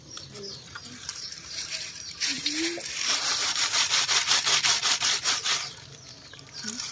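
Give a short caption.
Breadfruit dough balls sizzling and crackling as they deep-fry in a wok of hot oil.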